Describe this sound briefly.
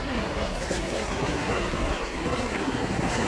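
Sea waves washing against the boulders of a rock breakwater, with wind buffeting the microphone.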